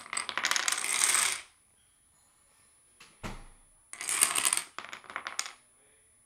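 Dominoes and wooden Jenga-style blocks toppling in a chain and clattering on a hardwood floor: two runs of rapid clicks, each about a second and a half long, with a single thump between them.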